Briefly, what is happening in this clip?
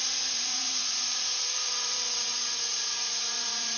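3D-printed Tesla turbine's rotor of aluminium disks whining at high speed, its pitch falling slowly and steadily to about half as the rotor winds down. A loud steady hiss runs under it, and the whole sound slowly fades.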